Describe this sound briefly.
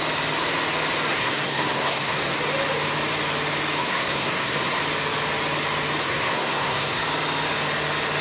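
Freshly rebuilt carbureted V8 engine running steadily on an engine run stand after its rebuild.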